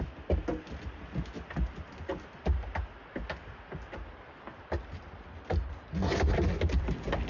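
Wind buffeting the microphone, surging into a loud gusty rush about six seconds in, over scattered sharp clicks and crunches.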